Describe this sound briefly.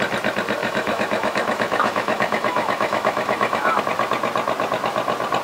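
A small engine running steadily at idle.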